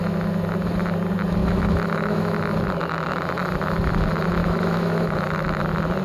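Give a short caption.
X450 multirotor drone's electric motors and propellers heard from its onboard camera as it lifts off and climbs.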